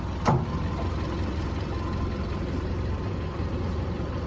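Truck engine idling steadily, with one sharp knock about half a second in.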